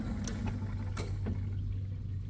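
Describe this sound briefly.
Horizontal metal-cutting bandsaw running with its coolant flowing, sawing through a chrome hydraulic cylinder shaft.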